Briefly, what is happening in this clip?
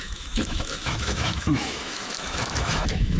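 Dive knife cutting a kahawai fillet away from the backbone on a wooden cutting board: soft scraping and small taps, over a steady low rumble.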